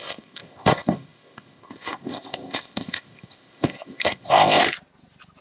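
Hands handling sealed, shrink-wrapped cardboard trading-card boxes on a table: a run of short knocks, scrapes and rustles, with a louder scraping stretch about four seconds in.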